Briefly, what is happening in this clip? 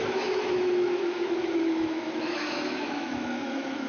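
Tobu 10030 series electric train running in and passing close while slowing for a station stop. Its traction motor whine falls steadily in pitch, and the wheels clack over rail joints.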